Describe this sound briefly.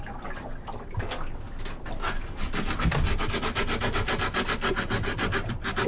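Hand sanding of fibreglass laminate inside a boat's cupboard: rapid, rhythmic back-and-forth rasping strokes of abrasive on cured fibreglass.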